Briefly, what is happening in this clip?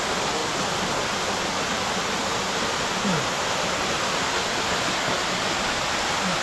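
Waterfall pouring, a steady rush of falling water.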